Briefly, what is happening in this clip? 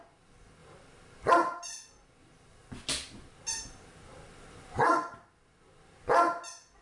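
A dog barking during play.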